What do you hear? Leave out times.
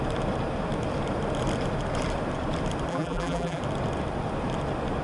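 Steady engine and road noise inside the cab of a Freightliner semi-truck at highway speed.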